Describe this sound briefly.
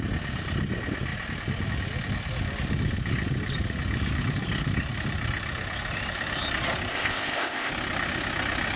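Diesel engine of a loaded dump truck running at low speed on a dirt track.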